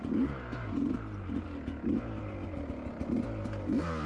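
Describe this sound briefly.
Dirt bike engine running while riding, its pitch rising and falling constantly with the throttle and gear changes.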